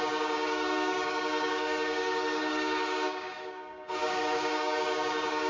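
Los Angeles Kings hockey goal horn blowing a long, steady blast of low held tones, played dry without added reverb. It fades out about three and a half seconds in and sounds again about four seconds in.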